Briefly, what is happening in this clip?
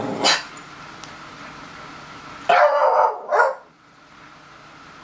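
Beagle barking in short, loud bays.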